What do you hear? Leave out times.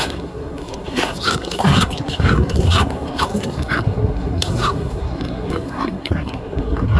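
A person chewing crunchy hospital ice with the mouth right at the microphone.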